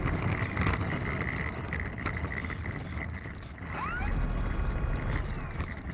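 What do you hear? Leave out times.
The brushless electric motor and propeller of an E-flite Turbo Timber Evolution RC plane whirring as it taxis on the ground, the pitch sweeping up with short bursts of throttle a few times, over a low rumble.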